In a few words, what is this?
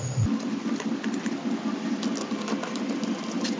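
screws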